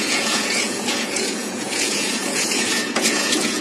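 Coffee beans rattling and scraping as they are stirred with a wooden spoon around a nonstick frying pan while pan-roasting, over a steady hiss, with a sharper knock about three seconds in.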